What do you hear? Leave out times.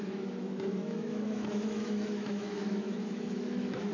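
W Series Tatuus T-318 single-seaters' turbocharged four-cylinder engines running at high revs as several cars pass close together, the engine note holding high with stepped changes in pitch at gear shifts.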